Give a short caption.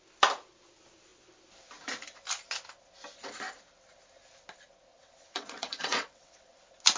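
Scattered knocks and clicks of handwork.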